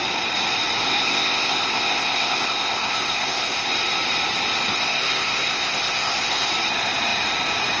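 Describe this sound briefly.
F-35B's F135 turbofan idling: a steady jet whine, several high held tones over a rushing hiss.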